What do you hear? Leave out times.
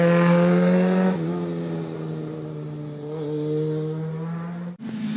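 Sport motorcycle engines running at high revs through a tight bend, a steady engine whine.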